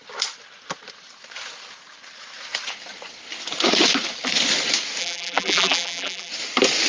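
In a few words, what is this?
rustling vegetation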